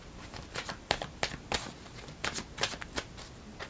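Tarot cards being shuffled and handled by hand: a string of soft, irregular clicks and flicks.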